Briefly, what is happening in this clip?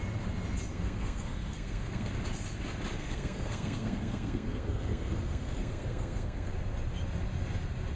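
Double-stack container cars of a long freight train rolling past: steel wheels rumbling and clattering over the rails.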